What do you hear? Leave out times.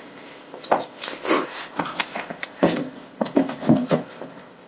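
A wooden backing strip being handled and pushed into a square hole cut in drywall, rubbing and knocking against the cut sheetrock edges in a series of irregular scrapes and knocks.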